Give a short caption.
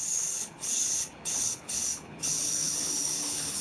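Steam hissing from a Mamod model steam tractor in irregular stop-start spurts, a thin high whistling tone running through the hiss, as its controls are worked by hand with the boiler under steam.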